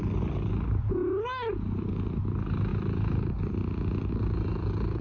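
Domestic cat purring loudly and steadily close to the microphone, with one short meow that rises and falls about a second in.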